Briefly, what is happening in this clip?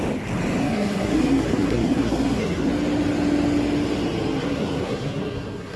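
JCB 4CX backhoe loader's diesel engine running as the machine manoeuvres on a dirt road.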